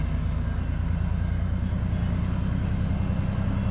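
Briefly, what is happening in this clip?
Diesel locomotive approaching a grade crossing.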